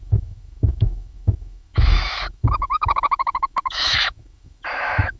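Soft low thumps from birds moving on the nest, then barn owls calling: three short raspy hisses from about one and a half seconds in, with a rapid pulsed chittering call between the first two.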